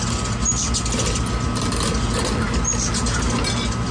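A few faint, short bird chirps over quiet background noise.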